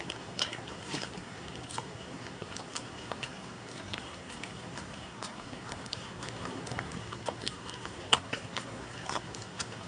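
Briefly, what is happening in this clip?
Small dog licking and chewing peanut butter from a ceramic bowl: irregular, quick wet smacks and clicks of the tongue and jaws.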